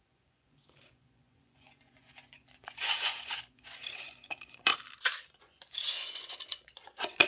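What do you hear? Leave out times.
Handling noises from plastic slime containers and lids, with small beads, sequins and glitter shaken out into glass trays.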